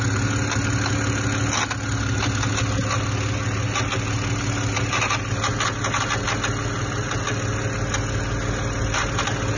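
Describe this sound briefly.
Car engine idling with a steady low hum and irregular clicks and ticks over it: an engine noise whose source has not yet been found.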